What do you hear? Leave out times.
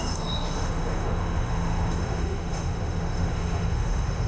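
Double-decker bus in motion, heard from the upper deck: a steady low engine and road rumble, with a faint high-pitched whine running through it.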